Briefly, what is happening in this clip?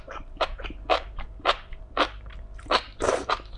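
Close-miked slurping and chewing of spicy enoki mushrooms in chili-oil broth.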